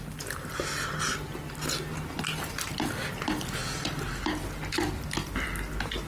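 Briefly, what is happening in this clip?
Close-up eating sounds: chewing and biting into a large chicken momo and noodles.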